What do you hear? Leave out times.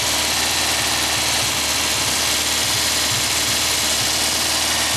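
Air-cooled VW flat-four engine, a 2110 cc build, running steadily at a fast idle for new-camshaft break-in, its cooling fan and open exhaust header going with it. The sound holds even, without changes in speed.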